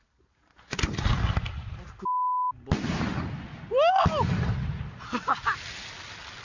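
Aerial firework shells going off: a loud bang about a second in with a long rumbling echo, then a second bang about four seconds in as a shell bursts overhead, with a short rising-and-falling shout, before the rumble fades. A brief steady beep cuts in between the two and blanks out all other sound.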